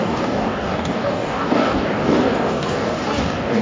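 Wrestling-room ambience with faint indistinct voices and two dull thumps from the wrestlers' feet and bodies on the mat, about one and a half seconds in and again half a second later, then a loud shout near the end.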